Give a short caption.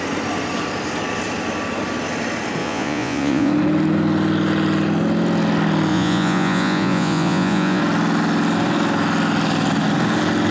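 Multi-engine modified pulling tractor at full throttle hauling the sled.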